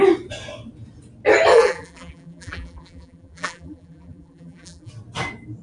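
A woman coughing twice, the second cough louder, as she is losing her voice; a few faint knocks follow.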